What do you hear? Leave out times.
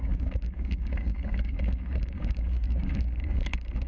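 Cyclocross bike riding fast over a rough grass and dirt course, heard through an action camera on the bike: a steady, heavy low rumble of wind and ground vibration, with many small clicks and rattles from the bike.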